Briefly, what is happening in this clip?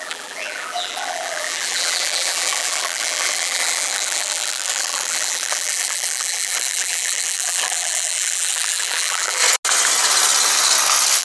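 1:24 scale model electric tram running on garden track.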